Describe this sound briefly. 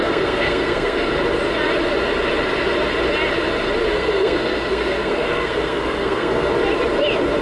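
Steady rush of wind and surf on a camcorder microphone at the beach, with a few faint, brief voices or calls now and then.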